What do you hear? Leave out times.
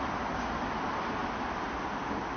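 Class 201 diesel-electric locomotive of the Enterprise train running steadily while standing at a platform.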